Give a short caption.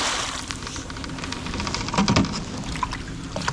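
Small knocks and rattles of gear being handled in a boat over a low steady rumble.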